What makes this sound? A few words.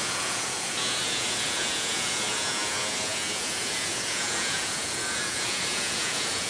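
angle grinder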